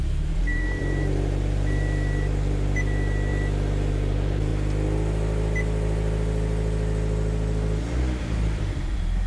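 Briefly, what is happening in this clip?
Subaru BRZ's FA20 flat-four engine idling steadily just after starting.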